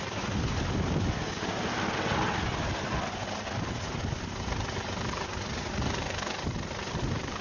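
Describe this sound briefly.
Agusta Westland AW139 twin-turbine helicopter hovering close overhead: steady, loud rotor and engine noise with a thin high whine running through it.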